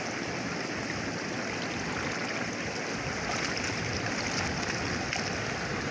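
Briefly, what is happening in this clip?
Muddy water rushing steadily through a fine-mesh net set across a small channel.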